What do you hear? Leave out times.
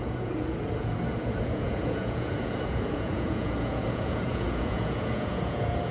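JR West 285 series sleeper electric train running through a station without stopping: steady wheel-on-rail running noise that grows gradually louder as the cars pass close by.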